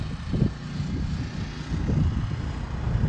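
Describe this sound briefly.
A few sharp thuds of a soccer ball being kicked.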